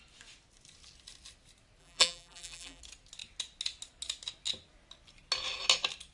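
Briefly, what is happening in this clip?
Metal utensil clinking and scraping against a cooking pot in quick, uneven clicks.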